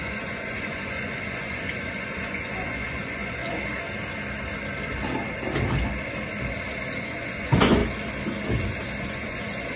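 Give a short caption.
Bathroom sink faucet running steadily into the basin.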